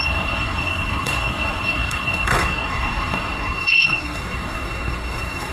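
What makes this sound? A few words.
3D printer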